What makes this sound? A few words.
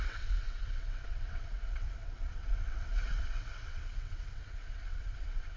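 wind noise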